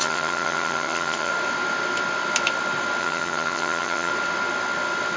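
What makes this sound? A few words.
room tone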